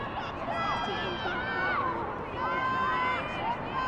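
Women's voices shouting across an outdoor lacrosse field during play: several high, drawn-out calls overlap, the longest held for most of a second near the start and again near the end.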